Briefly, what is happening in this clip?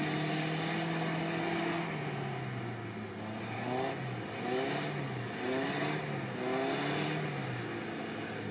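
UAZ Patriot's engine revving up and down over and over as the SUV churns through a deep mud rut with all its differentials locked, wheels spinning and throwing mud and water.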